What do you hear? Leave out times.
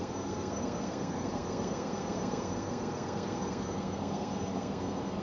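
Steady running noise of a CAF Urbos 3 tram heard from inside.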